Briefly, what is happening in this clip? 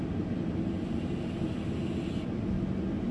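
Car driving slowly, heard from inside the cabin: a steady hum of engine and tyres on the road.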